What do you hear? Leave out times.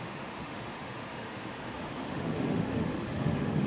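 Thunder rolling over steady rain.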